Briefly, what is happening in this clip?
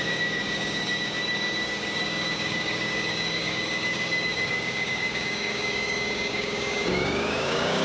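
Six-speed manual Chevrolet Camaro's V8 on a chassis dyno during a tuning pull.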